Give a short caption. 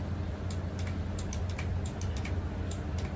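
Irregular sharp metallic clicks and taps as a hand-held stainless steel batter dispenser is worked over cast-iron taiyaki molds, filling them with batter, over a steady low hum.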